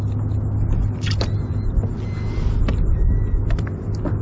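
Wind rumbling steadily on the microphone over open water, with a few faint clicks.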